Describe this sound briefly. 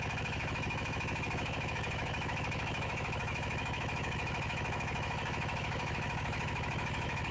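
Floating fish-feed pellet extruder running steadily and loudly: a constant low mechanical drone with a steady high whine on top, with no change in speed or load.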